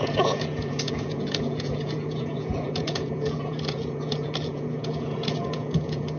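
Soft taps and light rustling of hands rolling crescent roll dough and setting it down on a baking sheet, over a steady low hum.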